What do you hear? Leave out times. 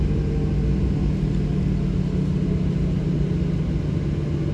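Boeing 737-800 cabin with its CFM56-7B engines idling: a steady drone with a low rumble and no spool-up. The jet is lined up on the runway, waiting for takeoff thrust.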